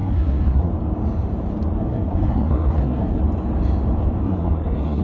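Steady low road noise inside a moving car's cabin at highway speed.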